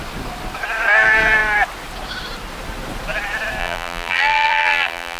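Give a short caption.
A flock of sheep bleating: many faint overlapping calls.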